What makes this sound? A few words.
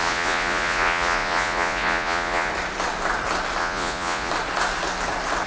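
applause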